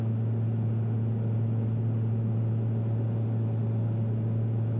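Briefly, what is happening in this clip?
Cabin drone of a Pilatus PC-12 in flight: its single PT6A turboprop engine and propeller make a loud, steady low hum with one strong unchanging tone.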